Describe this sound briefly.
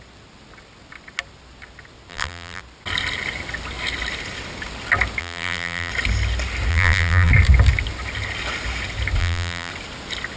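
Kayak being paddled on open water: paddle strokes and water against the hull.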